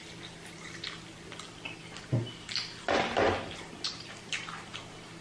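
Wet eating sounds of rotisserie chicken being torn by hand and chewed, with a few short, louder smacks about two and three seconds in.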